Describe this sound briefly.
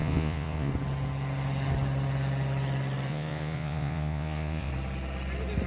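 Propeller engine of a single-engine banner-towing plane passing overhead.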